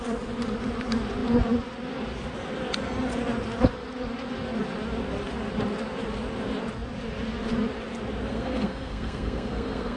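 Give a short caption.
Steady buzzing hum of an open hive's colony of Italian honey bees (Apis mellifera ligustica) swarming over exposed frames. A couple of sharp clicks cut through it.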